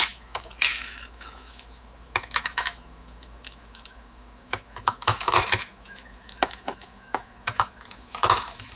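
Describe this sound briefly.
Handling of a Dell Vostro 15 laptop's plastic bottom case while a small screwdriver fits screws into it: irregular bursts of light clicks, taps and rustling, broken by short pauses.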